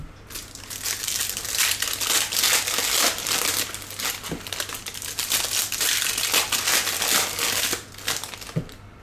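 Foil wrapper of a baseball card pack crinkling and tearing as it is ripped open and handled. The crinkling dies down about seven and a half seconds in, leaving a few light clicks.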